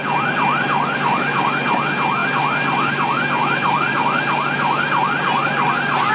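Emergency vehicle siren in a fast yelp, sweeping up and down about three times a second over a steady low hum. It cuts in abruptly.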